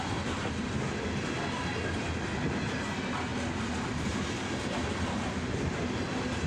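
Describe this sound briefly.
Freight train of open-top cars rolling steadily past: a continuous rumble of steel wheels on rail with occasional faint clicks.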